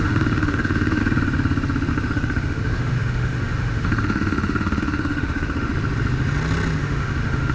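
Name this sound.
ATV engine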